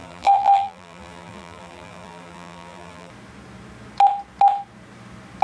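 Juentai JT-6188 mobile radio giving short single-pitch key beeps as a frequency is keyed in: a click-and-beep pair about half a second in, then another pair near the end, with a fifth starting right at the close.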